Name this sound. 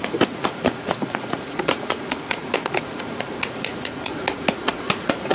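tapping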